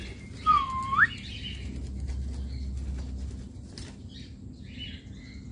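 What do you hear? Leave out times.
Cockatiels chirping and fluttering their wings as they fly to and land on a raised hand.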